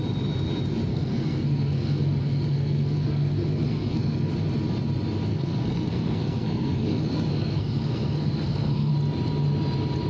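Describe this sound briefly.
Cabin noise of an ATR 72 turboprop airliner on its approach descent: a steady low engine and propeller drone with a thin, constant whine above it, heard from a window seat next to the engine.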